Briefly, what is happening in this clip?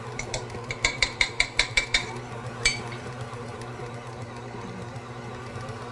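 Smeg 5-quart, 600-watt stand mixer running steadily with a low hum.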